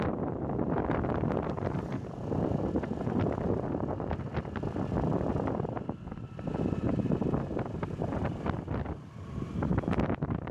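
Wind buffeting hard on a phone microphone carried on a moving two-wheeler, in uneven gusts, with the vehicle's running engine and road noise underneath.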